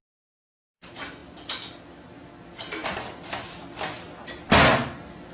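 A dog's paws knocking and clattering on a toilet seat: a run of irregular knocks, with one loud clack about four and a half seconds in.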